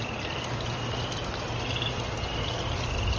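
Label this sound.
rain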